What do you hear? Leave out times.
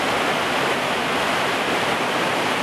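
Heavy rain falling steadily, a loud even hiss with no break.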